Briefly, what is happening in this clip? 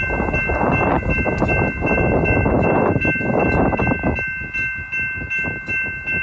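Amtrak California passenger train, a Siemens SC-44 Charger locomotive with a cab car, going over a grade crossing: wheels rumbling and clattering on the rails while the crossing bells ring steadily.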